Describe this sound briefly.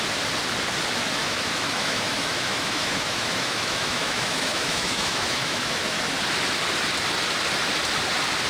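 Steady rushing noise with no distinct events.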